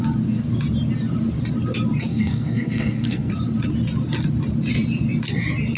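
Small, irregular ticks and taps of a paintbrush against the painting surface and palette, with a few louder clicks about five and a half seconds in, over a steady low background hum.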